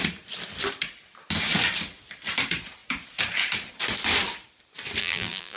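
A large dog's claws and paws clattering and scuffling on a tiled floor in irregular bursts as it prances and dances around.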